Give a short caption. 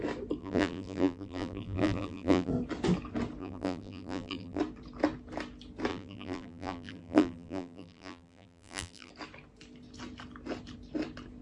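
A person chewing raw leafy wild greens at close range.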